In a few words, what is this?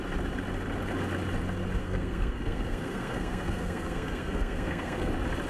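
combine harvester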